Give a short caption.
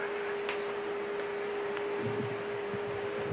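A steady electrical hum at a single pitch over tape hiss, with a few faint clicks and low knocks.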